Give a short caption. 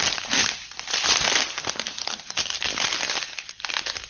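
Clear plastic drill packets crinkling as they are handled.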